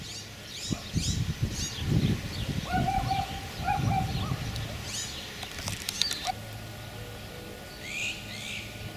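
Small birds chirping and twittering, with two short, lower held calls around the middle, over a low rumble of wind on the microphone. Near the end there is one sharp click, the strike of a 9-iron on a golf ball.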